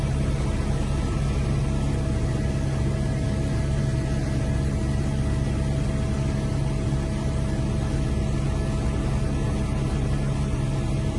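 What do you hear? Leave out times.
Helicopter engine and rotor noise heard inside the cabin in flight.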